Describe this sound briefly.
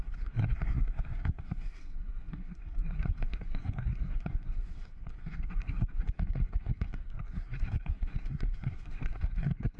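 Mountain bike riding fast down a rough gravel trail: tyres rumbling over stones, with frequent rattling clicks and knocks from the bike as it jolts over the bumps.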